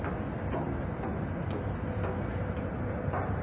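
Low, steady rumble of a train at the station, with light, sharp clicks about twice a second.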